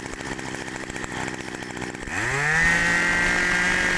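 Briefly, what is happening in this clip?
Maruyama Big M 23cc two-stroke brush cutter engine idling.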